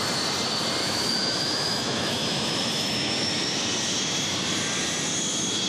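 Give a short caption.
Super Étendard's jet engine running up to power.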